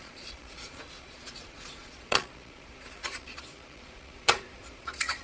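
Sharp plastic clicks of a small metal-framed speaker being pressed into its mounting clips in a Macintosh Performa 475's plastic case: two clicks about two seconds apart, then a few lighter ticks near the end.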